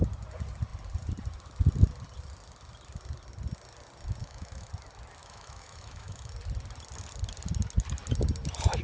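Spinning reel ticking in a fast, dense run of clicks over the last two or three seconds while a large fish is played. Low thumps of wind and handling on the microphone come and go throughout.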